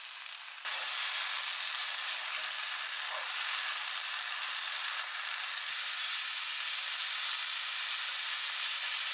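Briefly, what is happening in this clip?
Spinach and mushrooms sizzling steadily as they stir-fry in a nonstick frying pan, their moisture cooking off. Wooden chopsticks click and scrape against the pan now and then as the greens are turned. The sizzle jumps abruptly louder or softer several times.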